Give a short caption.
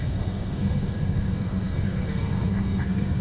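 Outdoor field ambience: a steady high-pitched insect drone over a low steady hum, with scattered short bird chirps.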